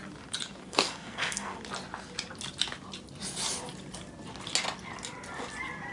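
Eating noises: plastic spoons and forks scraping and tapping in paper food bowls as two people eat, with chewing. The clicks and scrapes come at irregular intervals.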